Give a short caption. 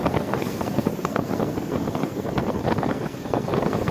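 Sea water rushing and splashing along the hull of a moving work boat, with wind buffeting the microphone.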